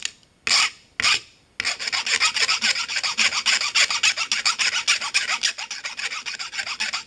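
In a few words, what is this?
metal file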